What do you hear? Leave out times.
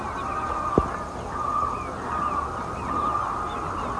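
A large flock of chickens clucking together: a steady din of many overlapping calls.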